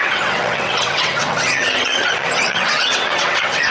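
Many small birds chirping and twittering at once, a steady chorus of short high calls, with a faint low hum under it through the middle.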